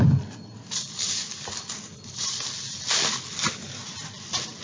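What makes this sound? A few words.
bubble wrap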